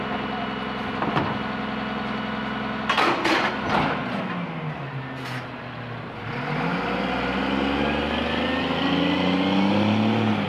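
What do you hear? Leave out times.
Peterbilt 320 garbage truck's diesel engine idling with sharp metal bangs as a trash can is tipped into the McNeilus rear loader's hopper.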